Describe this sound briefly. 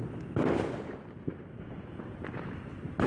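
Fireworks going off.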